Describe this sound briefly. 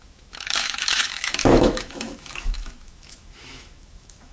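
A person eating noodle soup, chewing and slurping noodles from the bowl.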